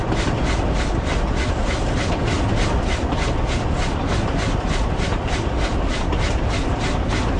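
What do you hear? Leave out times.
W class steam locomotive running along the line, its exhaust beating in a quick, even rhythm over the steady rumble of wheels on rail.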